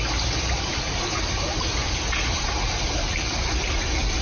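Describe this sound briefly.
Aquarium water trickling steadily over a low hum, with scattered faint ticks.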